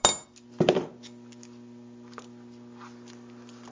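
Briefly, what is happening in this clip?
A mallet striking a metal snap-setting tool, setting snap fasteners into leather on a metal base.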